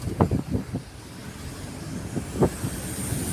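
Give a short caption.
Riding inside a moving car.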